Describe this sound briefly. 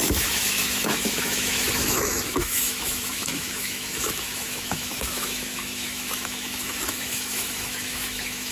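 A postal box of koi fry being opened by hand.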